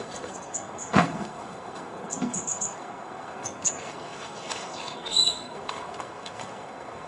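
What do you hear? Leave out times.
Short, very high-pitched animal chirps.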